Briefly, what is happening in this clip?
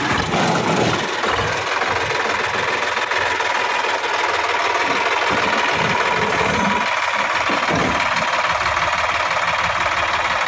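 Sonalika DI-50 tractor's diesel engine running steadily.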